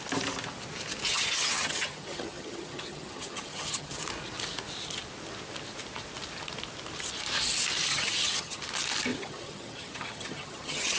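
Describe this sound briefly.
Leaf wrapping of a cooked food parcel rustling and crinkling as it is untied and unfolded by hand, in irregular short bursts with quiet gaps between.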